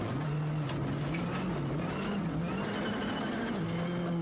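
Rally car engine at full speed on a gravel stage, heard onboard, its pitch dipping and rising several times as the driver lifts and shifts, over a steady rush of tyre and gravel noise.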